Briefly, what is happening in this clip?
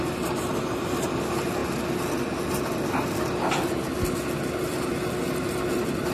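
Truck-mounted borewell drilling rig's engine running steadily with a constant hum.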